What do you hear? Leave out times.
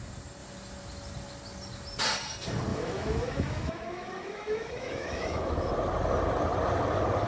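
High Speed Train Class 43 power car diesel engine working up to power.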